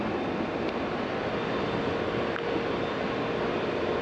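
A boat's engine running in a steady drone, with a few faint clicks.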